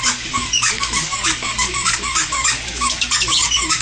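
Plush squeaky dog toy squeaked over and over in quick, irregular squeaks, about three a second, during rough play with a Pomeranian.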